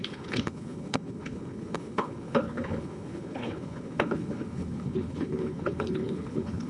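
Scattered light clicks and taps of a steel ruler and screwdriver being handled against a cylinder lawnmower's metal blades, over a steady low rumble in the background.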